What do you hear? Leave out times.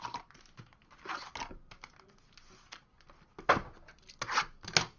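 A box of trading cards being torn open and its foil-wrapped packs handled: irregular crinkling and tearing.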